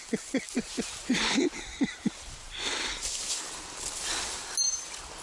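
A rapid staccato run of about a dozen short, low-pitched voiced calls over the first two seconds or so. Then soft footsteps over low tundra vegetation and a single light metallic clink as the spinning rod is picked up.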